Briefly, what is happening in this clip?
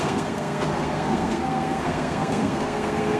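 Aichi Loop Railway electric train running along the track.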